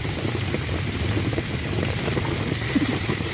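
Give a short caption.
A frying pan of sliced onions bubbling and sizzling on a portable gas stove, a steady hiss.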